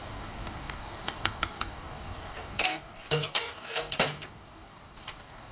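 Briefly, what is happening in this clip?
A utensil clinking and knocking against a mixing bowl while batter is stirred.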